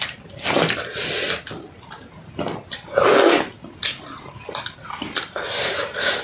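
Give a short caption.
A man chewing a mouthful of chicken and rice, in irregular wet bursts.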